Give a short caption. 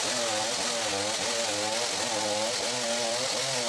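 Two-stroke chainsaw cutting through cedar logs, its engine pitch wavering up and down under the load of the cut.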